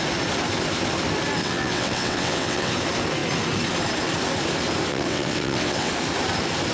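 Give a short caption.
Freight train of open-top wagons passing close by at speed: a steady, loud rumble and clatter of steel wheels on the rails that continues unbroken.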